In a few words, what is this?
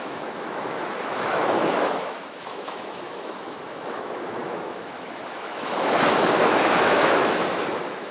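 waves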